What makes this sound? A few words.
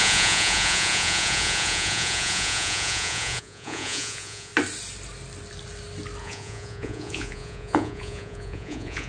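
sizzling pan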